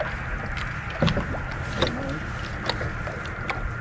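Small waves lapping and slapping irregularly against a bass boat's hull under a steady low wind rumble, with a faint, steady high-pitched hum.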